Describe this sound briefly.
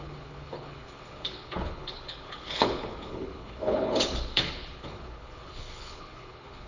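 Steel barn door track handled against a wall while it is lined up for mounting: scattered knocks, clicks and scrapes of metal on the wall and hardware.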